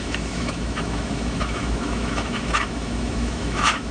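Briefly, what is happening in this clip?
Small sharp ticks and taps of a wooden toothpick pressing a glue-soaked paper-towel patch onto the paper edge of a speaker cone, to mend its eaten-away surround.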